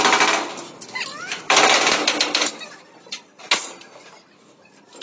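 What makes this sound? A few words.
hammer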